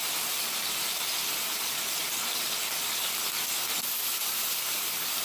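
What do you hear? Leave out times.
Ribeye steak and zucchini searing on a hot flat-top griddle: a steady sizzle throughout. A few light clicks of metal tongs come as the zucchini is turned to sear it on all sides.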